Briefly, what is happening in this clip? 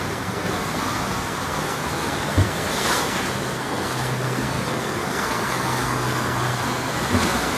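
Wind buffeting the microphone over the wash of river water and boat wakes, with a low steady engine hum underneath.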